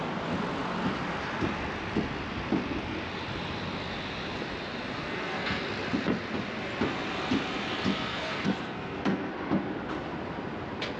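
Steady city background noise with a run of short knocks, about two a second, that grows clearer in the second half.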